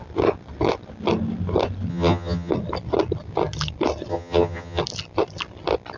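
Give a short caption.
Close-miked crunching and chewing of water-soaked white slate stone.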